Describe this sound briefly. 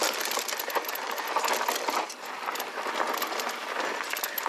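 Mountain bike rolling fast down a dry dirt singletrack: tyres crunching over dirt and loose rock, with the bike's chain and frame clattering over the bumps.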